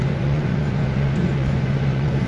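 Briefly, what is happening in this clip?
Steady low electric hum of a running machine, with a few faint light clicks of a plastic spoon against a plastic container.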